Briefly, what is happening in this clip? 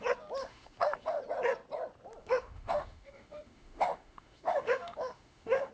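A small dog barking over and over in quick runs through most of the stretch.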